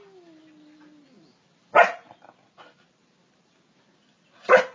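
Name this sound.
dog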